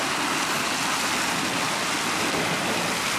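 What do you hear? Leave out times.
Steady hiss of a fountain jet spraying and splashing into a pond.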